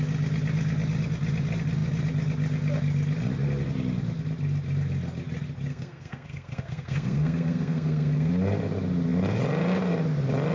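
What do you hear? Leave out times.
1989 BMW 325i's M20B25 2.5-litre straight-six heard at the tailpipe of a 2.5-inch catless straight-through exhaust with two aftermarket Z06 mufflers. It runs steadily, drops back briefly.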